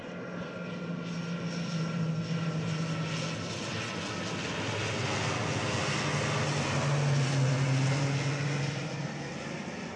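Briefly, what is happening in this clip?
Air Saint-Pierre ATR twin-turboprop airliner passing low overhead on landing approach.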